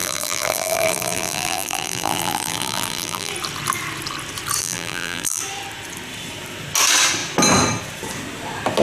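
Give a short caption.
Milk poured from a steel pan through a stainless steel mesh strainer into a baby bottle.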